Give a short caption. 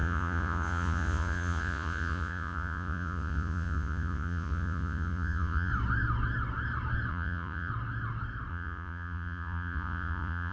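Emergency vehicle siren passing through city traffic.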